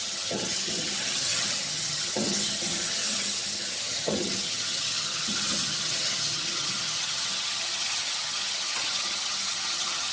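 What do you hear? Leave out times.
Chicken and chopped tomatoes sizzling in a saucepan of masala.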